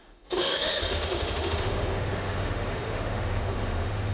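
Suzuki Let's 4 fuel-injected 50 cc four-stroke scooter engine starting suddenly about half a second in, then running steadily at idle.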